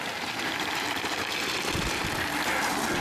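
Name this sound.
bicycle tyres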